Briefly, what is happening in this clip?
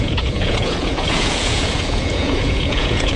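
Schwinn Axum DP mountain bike ridden fast on a sandy dirt trail: steady wind rush on the camera microphone over the rumble of the tyres rolling on sand and dirt.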